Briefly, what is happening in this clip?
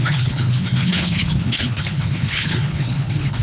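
Aviary birds: a low cooing with many short, sharp, high chirps and clicks scattered over it.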